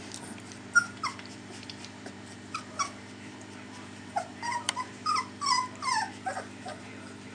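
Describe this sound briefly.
Three-week-old Dalmatian puppies crying in high-pitched whimpers.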